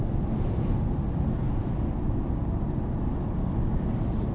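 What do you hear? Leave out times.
Cabin noise of a 2020 Chevrolet Silverado 1500 pickup driving at road speed: a steady low hum of engine and tyre rumble, with a few faint clicks.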